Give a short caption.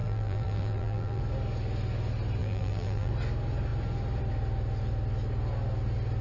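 Bricklaying robot rig's machinery running with a steady low hum and a faint steady whine.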